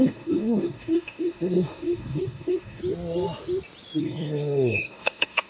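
Greater coucal calling: a quick series of deep, low hoots about three a second, then a long falling croak, over a steady high hiss of insects. A few sharp clicks come near the end.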